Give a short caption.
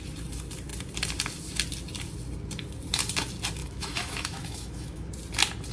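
Small seasoning packets crinkling and rustling in the hands as they are torn and shaken empty, a scatter of short crackles over a steady low room hum.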